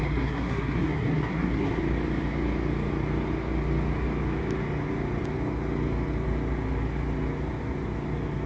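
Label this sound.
engine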